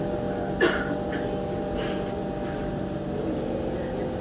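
Steady hum of a stationary MRT train's onboard equipment, several constant tones under an even noise, with one short sharp sound about a second in.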